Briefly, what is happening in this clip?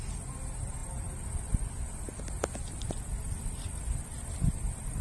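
Steady high-pitched trilling of night insects such as crickets, over a low rumbling noise.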